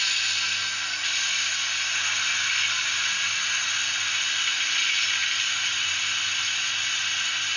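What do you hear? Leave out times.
Zimo 645R sound decoder in a Heljan OO-gauge Class 28 Co-Bo model playing a steady whirring hiss of the recorded diesel locomotive standing still, through the model's small speaker.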